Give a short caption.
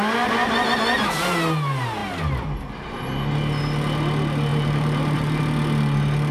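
Race car engine idling steadily, heard from inside the stripped cabin.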